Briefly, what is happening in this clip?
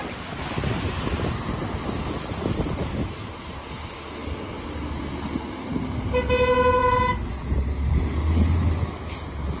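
Transit buses driving through a car park, engines rumbling low and rising as they pull away.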